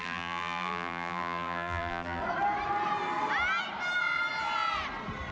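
Arena crowd cheering and calling out, with high voices shouting loudest between about two and a half and four and a half seconds in.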